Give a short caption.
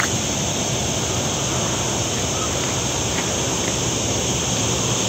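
Steady high-pitched insect chorus, an even continuous drone with no break.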